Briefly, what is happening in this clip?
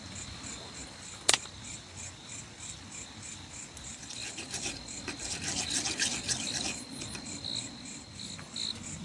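Insects calling.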